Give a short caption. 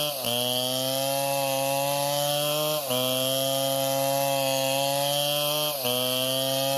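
Stihl chainsaw at high revs cutting into a large log, its engine pitch dipping under load and climbing back again and again.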